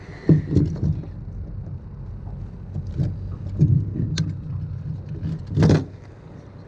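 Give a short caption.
Handling noise as a fish is carried to a boat's livewell: rustling of clothing against the microphone with irregular knocks and clunks on the boat deck and the livewell's plastic lid, several of them sharp.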